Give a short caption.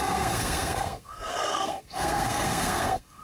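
A person blowing long, steady breaths onto a smouldering ember in a tinder bundle to coax it into flame: about three blows close together, each carrying a steady note.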